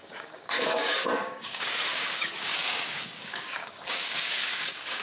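A metal lid scraped off a steel kadai with a brief clatter and ringing about half a second in, then a ladle stirring and scraping through the bubbling mutton curry in the pot.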